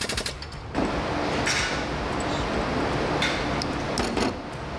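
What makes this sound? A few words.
shop press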